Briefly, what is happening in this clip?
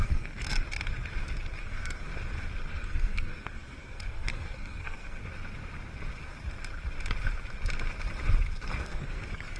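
Mountain bike riding fast down a gravel dirt track: steady wind rumble on the microphone and tyre noise over the loose surface, with frequent rattling clicks from the bike over bumps.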